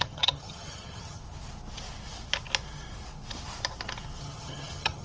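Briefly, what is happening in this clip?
Small hand ratchet clicking in short, irregular runs as the clutch spring retainer bolts on a Harley big-twin clutch are snugged down a little at a time, evenly in a crisscross pattern, to compress the new diaphragm spring. A steady low hum runs underneath.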